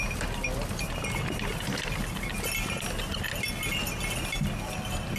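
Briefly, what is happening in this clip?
Metal harness fittings on walking Belgian draft horses jingling and clinking irregularly, with scattered light knocks.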